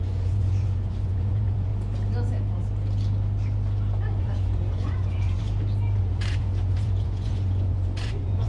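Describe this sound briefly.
A steady low hum with a faint murmur of voices and scattered light clicks.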